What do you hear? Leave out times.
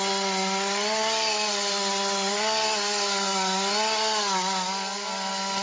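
Two-stroke chainsaw running at high revs, cutting into anjili (wild jack) wood.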